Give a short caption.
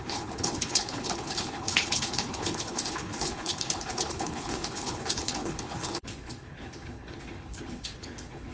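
Steady rain falling, with many close, sharp drop ticks.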